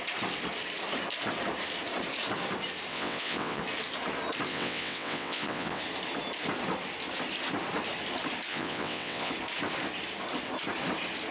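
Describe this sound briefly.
Open-back mechanical flywheel punch press with a strip feeder punching steel strip, a rapid, continuous clatter of press strokes and feeding over the machine's running noise.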